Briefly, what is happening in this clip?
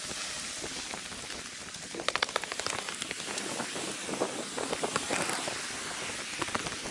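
Sped-up outdoor sound of a walk on a seafront promenade, heard as a dense, steady crackle of many small clicks and hiss.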